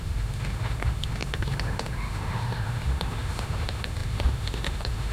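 Cats crunching dry kibble from a metal tray: irregular sharp crunches and clicks, several a second, over a low steady rumble.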